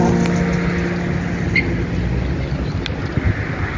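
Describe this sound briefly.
Wind buffeting the microphone and passing road traffic: an uneven rushing noise that keeps rising and falling.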